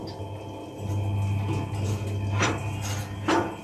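Multi-fuel boiler's feed auger running: a steady low motor hum, with a sharp click at the start and a couple of sharp ticks near the end as pellets and corn kernels drop onto the metal grate of the burn pot.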